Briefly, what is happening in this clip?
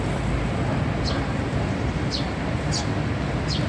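Sparrows chirping.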